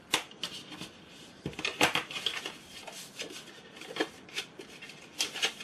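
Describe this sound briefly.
Cardstock being folded by hand and its creases burnished with a bone folder on a cutting mat: irregular paper rustles and scrapes with sharp light taps, in clusters with quieter gaps between.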